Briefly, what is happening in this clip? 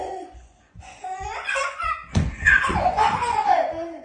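Small children laughing in repeated bursts: a toddler's giggles.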